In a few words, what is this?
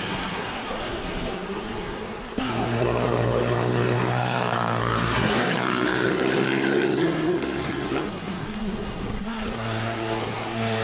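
motorcycle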